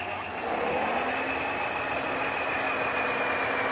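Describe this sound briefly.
Tatra 813 8x8 trial truck's diesel engine working under load.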